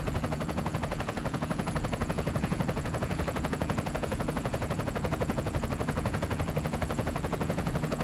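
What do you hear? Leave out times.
Helicopter running steadily, its rotor blades beating in a rapid, even chop over a steady engine drone, with a faint high whine.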